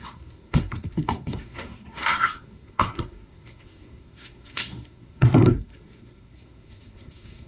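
Stationery being handled and set down on a desk: scattered light taps and knocks of a correction-tape dispenser and pencil on the tabletop, with a brief rustle, and the loudest knock about five and a half seconds in.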